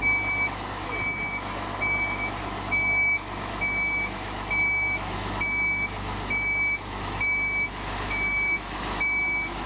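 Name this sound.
reversing alarm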